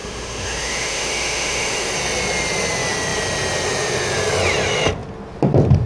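Cordless drill driving a screw into the chair's wooden frame: the motor whines steadily for about five seconds, its pitch sagging slightly as the screw seats, then stops. A few sharp knocks follow about a second later.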